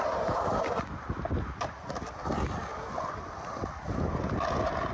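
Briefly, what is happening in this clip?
Skateboard wheels rolling and carving across a concrete bowl, the rolling swelling and fading with each pass.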